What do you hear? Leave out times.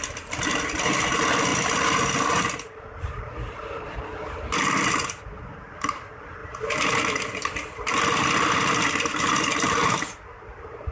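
Domestic sewing machine stitching net fabric along a lace edge in stop-start runs.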